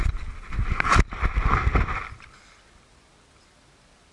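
Close rubbing and knocking of an action camera being handled and set down in grass. It stops about two seconds in, leaving faint outdoor background.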